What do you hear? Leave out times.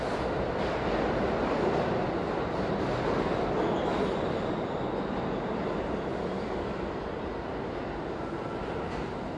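R46 subway train pulling into an underground station along the platform: steady loud rumble of steel wheels on the rails, with faint high wheel squeal now and then, easing slightly as the train slows.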